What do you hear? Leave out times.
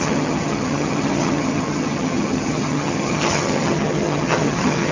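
JCB JS290 tracked excavator's diesel engine working under heavy load as its bucket digs into hard, broken rock, the engine note rising and falling with each pass.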